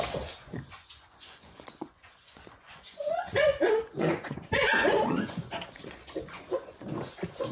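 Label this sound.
puppy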